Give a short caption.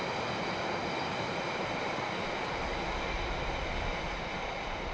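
London Underground train running past close by.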